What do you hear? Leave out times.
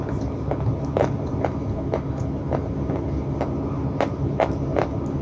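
Close-miked chewing of white blackboard chalk.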